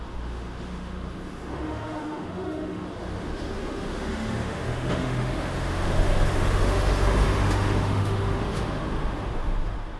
Platz vor Palazzo Salis
Palazzo Salis, Tirano, Italien, Platzgeräusche davor